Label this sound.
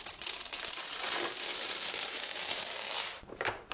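plastic film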